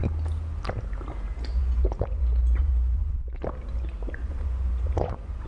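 Close-miked ASMR drinking: sipping and swallowing from a glass cup, with wet clicks of the lips and throat about once a second over a low rumble.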